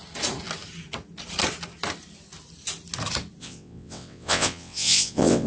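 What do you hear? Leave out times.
Clear plastic packaging film being crinkled and torn off a new mini oven's baking tray and rack, with a paper manual being handled.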